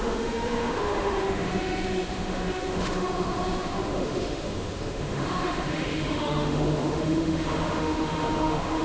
velbert neviges, mariendom. gläubigengesänge - velbert neviges, mariendom. glaeubigengesaenge
gesaenge glaeubiger in der marienkirche, mittags, frühjahr 07
project: social ambiences/ listen to the people - in & outdoor nearfield recordings